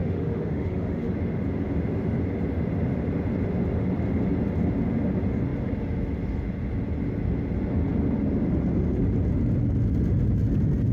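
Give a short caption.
Boeing 737-900ER's CFM56-7B jet engines running at taxi power, heard from the cabin over the wing as a steady low rumble.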